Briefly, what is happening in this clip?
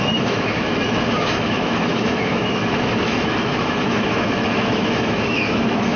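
Running noise in the open gangway between two Taiwan Railways Chu-Kuang Express passenger carriages on the move: loud, steady wheel-and-rail noise with a dense clatter of clicks and rattles throughout.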